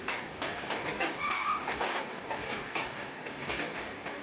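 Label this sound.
heavy machinery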